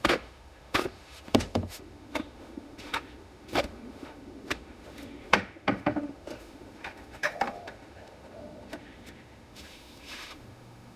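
Mortar hoe chopping and dragging through damp sand-and-Portland-cement dry pack in a plastic mixing tub: a run of sharp scraping knocks, about one a second, that thin out over the last few seconds.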